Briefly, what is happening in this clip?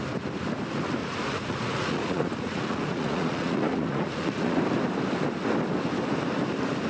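Wind buffeting the microphone and water washing, over a low steady drone from a passing high-speed catamaran ferry's engines.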